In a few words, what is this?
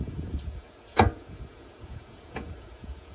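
piston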